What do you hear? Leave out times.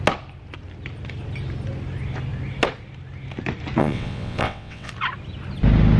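An axe chopping rotten wood out of a log.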